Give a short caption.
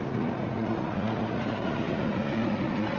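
An engine running steadily, a low hum that holds one pitch throughout.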